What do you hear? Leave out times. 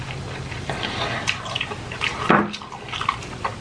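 Wet, clicky mouth sounds of chewing and smacking on a mouthful of king crab meat in spicy butter.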